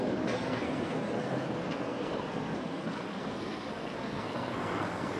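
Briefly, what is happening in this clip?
Tatra T3 tram rolling along street track, its wheels rumbling on the rails and the sound fading as it moves away, with street traffic passing close by.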